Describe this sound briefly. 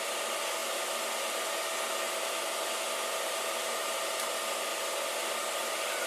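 Steady drone of running machinery and ventilation, with a couple of constant hum tones.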